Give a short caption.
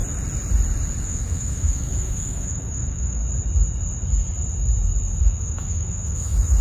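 Crickets trilling in one steady, unbroken high-pitched note, with a low rumble underneath.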